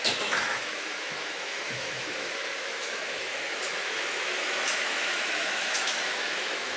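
Steady rushing noise like a fan or blower, with a few sharp clicks and a louder knock near the end.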